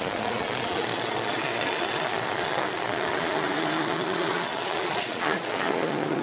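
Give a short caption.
Classic Scania V8 truck engines running steadily.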